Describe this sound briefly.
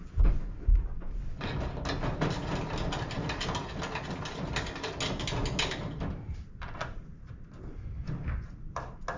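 Repeated clicks, knocks and rattles from a collapsible K&J dog crate's panels and fittings being handled and fastened by hand.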